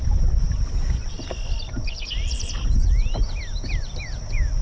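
Wind buffeting the microphone, with a bird calling over it. The bird gives a quick run of short slurred notes, about three a second, in the second half. A thin, steady high-pitched tone runs underneath.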